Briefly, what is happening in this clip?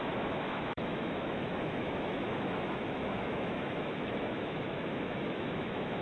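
Steady, even rushing noise picked up by the outdoor microphone of a cliff-top eagle nest camera above the sea, with no eagle calls.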